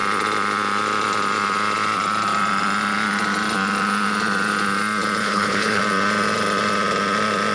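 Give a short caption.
Go GX5-r nitro engine in an RC buggy idling steadily on 20% nitro fuel.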